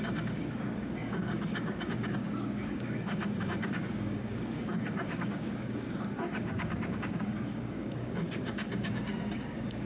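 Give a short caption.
A coin scraping the latex coating off paper lottery scratch-off tickets, in runs of quick back-and-forth strokes with short pauses between.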